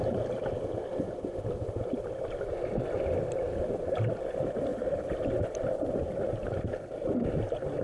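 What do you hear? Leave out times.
Underwater sound picked up by a submerged camera: a steady, muffled rush of moving water, with scattered small clicks and knocks.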